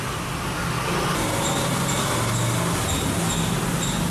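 A steady low motor hum that swells about two and a half seconds in and then eases off, with faint high chirps repeating.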